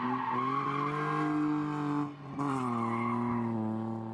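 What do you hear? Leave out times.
Rally car engines revving hard and easing off around a tight course, the pitch climbing and falling again and again with each gear change and lift, with tyres squealing at times.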